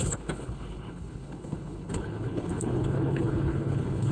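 Car engine and road noise heard inside the cabin, a steady low hum that grows louder about three seconds in. Two sharp knocks come near the start.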